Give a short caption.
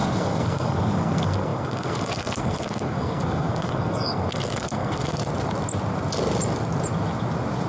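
Small birds bathing in a shallow bird bath: a great tit and a blue tit flutter their wings in the water in several short splashing flurries, over a faint steady hiss.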